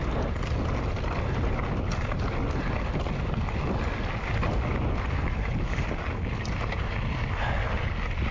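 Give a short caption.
Mountain bike riding down a rough trail, with wind rumbling steadily on the microphone and scattered clicks and rattles from the bike and tyres over stones.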